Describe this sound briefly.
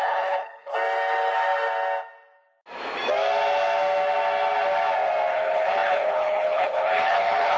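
Chime steam whistle of Union Pacific 0-6-0 switcher No. 4466, sounding a chord of several tones at once.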